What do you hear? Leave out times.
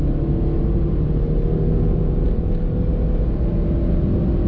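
Stock 1.6-litre four-cylinder engine of a 2014 Suzuki Swift Sport, heard on board under hard driving.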